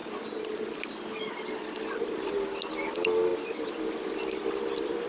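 Insulation tape being wrapped around a satellite LNB by hand, giving faint scattered crackles and clicks of the tape and fingers on the plastic housing.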